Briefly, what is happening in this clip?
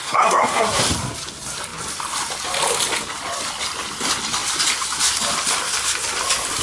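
Several dogs barking now and then.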